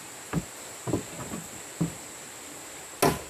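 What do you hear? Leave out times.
Hammer blows on a wooden plank nailed to a timber frame.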